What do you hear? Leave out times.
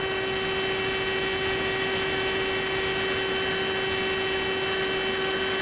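Steady electrical hum with several fixed higher whining tones over a low hiss, unchanging throughout.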